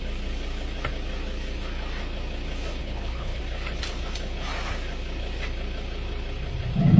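Vehicle engine idling with a steady low hum. About six and a half seconds in, a loud low-pitched sound lasts about a second and a half.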